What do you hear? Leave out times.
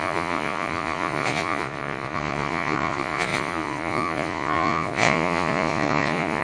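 Epson EcoTank ET-7700 inkjet printer printing a sticker sheet: the print-head carriage running steadily back and forth as the paper feeds out.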